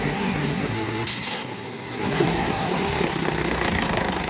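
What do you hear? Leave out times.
Mahindra 575 DI tractor's four-cylinder diesel engine revving up and dropping back repeatedly as it pulls a loaded trailer through deep mud under heavy load.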